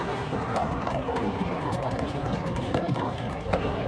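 Outdoor crowd murmuring, many voices talking at once with no single clear speaker, with scattered sharp clicks.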